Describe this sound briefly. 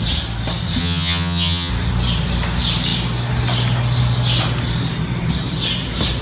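Strokes of a rubber grooming brush over a horse's coat.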